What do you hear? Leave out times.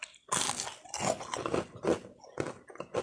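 Close-up eating sounds: chewing with many small mouth clicks on a mouthful of spicy instant noodles.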